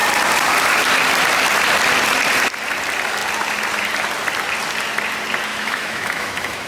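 Audience applauding: loud, dense clapping that drops suddenly to quieter clapping about two and a half seconds in.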